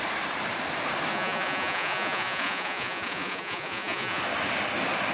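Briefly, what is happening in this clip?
Small sea waves breaking and washing up a sandy beach.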